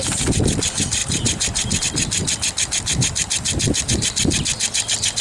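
Lawn sprinkler spraying water and ticking rapidly and evenly, about eight ticks a second.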